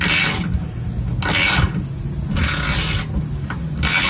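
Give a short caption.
Hand socket ratchet backing out a skid plate bolt.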